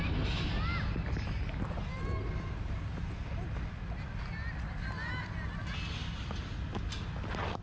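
Indistinct shouts and calls of players across an open cricket ground, over a steady low rumble on the helmet microphone, with a sharp knock near the end.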